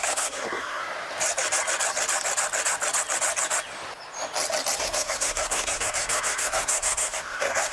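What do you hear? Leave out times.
A carrot being grated by hand on a flat metal grater.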